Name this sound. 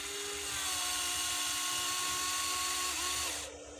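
RC excavator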